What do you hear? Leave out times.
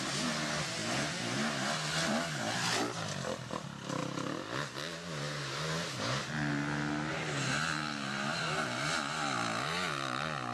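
Enduro motorcycle engines revving up and down over and over as riders work the throttle through ruts and sand, one bike after another.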